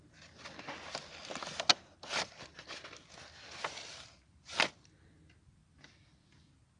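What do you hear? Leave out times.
Full plastic water bottles being handled and packed into a cloth tote bag: plastic crinkling and fabric rustling.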